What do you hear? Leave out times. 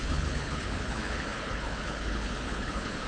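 Steady rain falling on a wet city street, an even hiss throughout.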